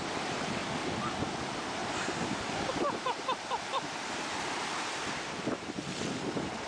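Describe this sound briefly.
Ocean surf breaking and washing through the shallows, a continuous loud rush of whitewater.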